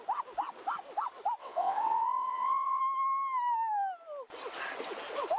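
A man's high-pitched voice yelping in quick short "oh" cries, then one long wail that rises and falls from about one and a half to four and a half seconds in. Rushing, splashing water comes in near the end, with more short cries over it.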